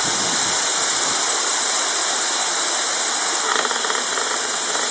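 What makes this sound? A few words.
insects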